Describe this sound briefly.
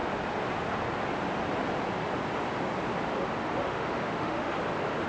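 Steady rushing noise of Multnomah Falls, a tall waterfall, plunging into its pool.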